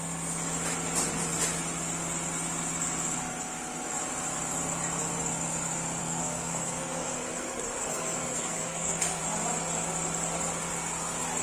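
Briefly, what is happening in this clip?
Richpeace computerized single-head quilting machines running together: a steady motor hum and a high whine under the rattle of the stitching heads.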